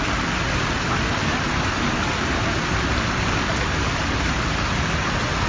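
A steady, even rushing noise with no distinct events, strongest in the upper-middle range.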